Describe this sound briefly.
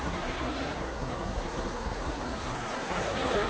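Lake Superior surf: wind-driven waves breaking and washing onto the shore.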